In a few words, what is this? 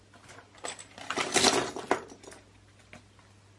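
plastic toy parts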